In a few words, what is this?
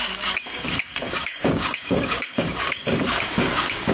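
toy monkey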